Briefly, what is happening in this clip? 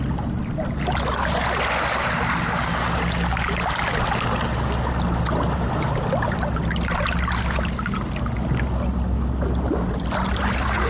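Underwater ambience.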